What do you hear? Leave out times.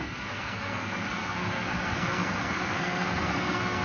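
Countertop blender starting and running at speed, puréeing cooked blackberries.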